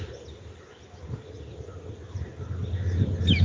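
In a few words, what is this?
birds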